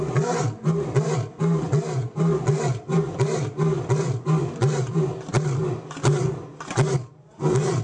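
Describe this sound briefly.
Male lion roaring through a full bout.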